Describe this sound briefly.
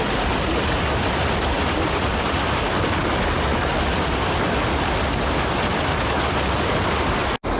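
Water rushing steadily over a low-head dam's concrete spillway.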